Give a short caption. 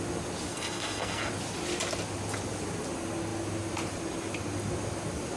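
Metal kitchen utensils (a knife and tongs) clinking and tapping on a cutting board during eel filleting. There are a handful of short clicks.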